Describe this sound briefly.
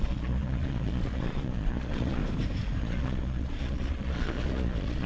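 Wind buffeting the microphone of a mountain bike being ridden on a dirt singletrack trail, with frequent small knocks and rattles from the bike over rough ground.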